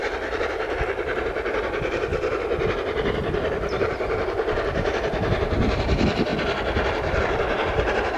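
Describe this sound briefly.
Narrow-gauge steam train approaching, its running sound growing steadily louder as it nears.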